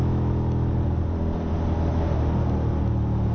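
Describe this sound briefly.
Ducati Monster 620's air-cooled L-twin engine running at highway speed.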